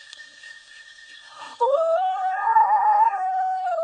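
A man's long, drawn-out howling "ooooh" about two seconds in; its pitch rises and then slowly sinks over about two and a half seconds. Before it, a steady high insect drone.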